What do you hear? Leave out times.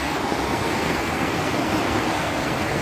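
Rushing water of a mountain stream, a steady even roar that slowly grows louder.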